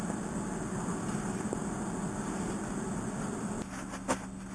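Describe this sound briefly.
Steady low hum of room or appliance noise.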